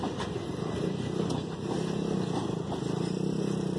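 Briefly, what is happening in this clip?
Empty freight wagons rolling past on the rails, a steady rumble with scattered clicks of wheels over the track.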